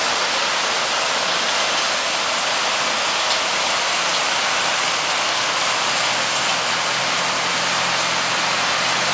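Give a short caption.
Wood chips pouring steadily from an overhead chute into a chip truck's trailer, an even rain-like hiss.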